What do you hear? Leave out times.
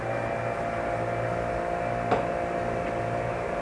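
A small engine runs with its pitch rising and falling.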